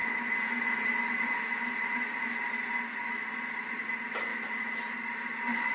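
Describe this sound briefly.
Thermomix food processor's motor running steadily at low speed, a high whine over a lower hum, mixing eggs into creamed butter and sugar.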